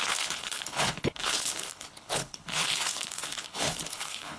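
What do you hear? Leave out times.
Snow fizz slime filled with bingsu beads being squeezed, folded and pressed by hand.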